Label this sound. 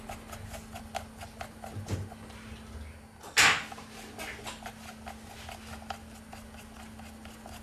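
screwdriver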